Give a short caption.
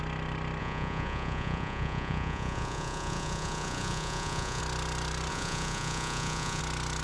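Small gas engine of a log splitter running steadily while splitting maple firewood.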